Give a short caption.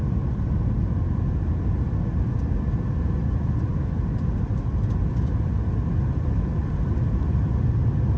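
Steady cabin noise of a Boeing 737-800 in flight: a deep, even rumble of its CFM56 engines and airflow, with a few faint steady tones over it and no change throughout.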